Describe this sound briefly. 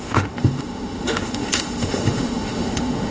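Desk handling noise: a handful of scattered short clicks and light taps.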